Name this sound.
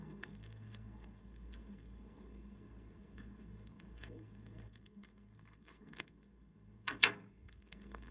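plastic bag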